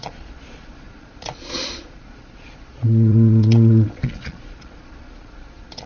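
Scattered computer mouse clicks and keyboard taps, a second or more apart. A man's short, flat hum lasts about a second midway and is the loudest sound.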